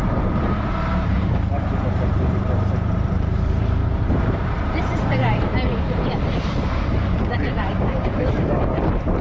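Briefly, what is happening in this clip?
Engine of a small open-sided passenger vehicle running, with road noise.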